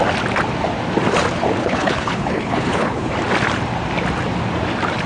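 Shallow flash-flood water rushing steadily over grass and pavement, with irregular splashes as someone wades through the current.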